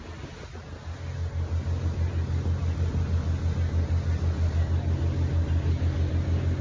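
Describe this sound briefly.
Motorboat engine running under way, a steady low hum with wind rushing over the phone's microphone.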